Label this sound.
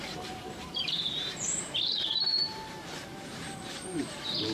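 songbird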